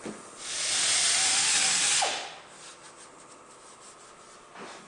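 Air-powered tool fitted with a decal eraser wheel runs once for about a second and a half: a loud air hiss with a steady whine, then it spins down with a falling pitch.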